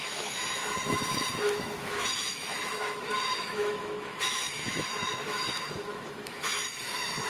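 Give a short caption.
Steel wheels of trains squealing as they run over curved track and points.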